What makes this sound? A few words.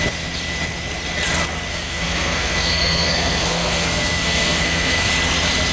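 engine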